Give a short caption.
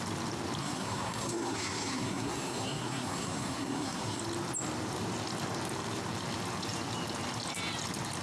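Steady rain falling and trickling, with about seven sharp ticks spread through it, and a few faint, brief chirps from small birds.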